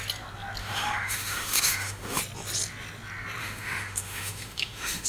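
People biting into frozen homemade ice lollies (kuchi ice), with irregular short, crisp crunching clicks.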